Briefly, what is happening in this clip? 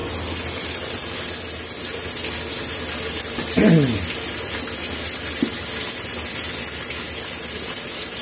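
Kenmore 80 Series direct-drive top-loading washer filling its tub with water for the wash, a steady rush of water.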